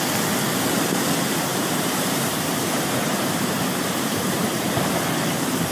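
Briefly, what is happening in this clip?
Flash floodwater rushing across a dry riverbed: a steady, even rushing of water.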